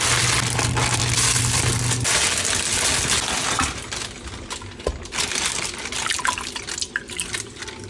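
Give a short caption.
Thin plastic bag crinkling and rustling with marinade sloshing inside as a triggerfish skeleton is worked around in it, with liquid dripping from the bag.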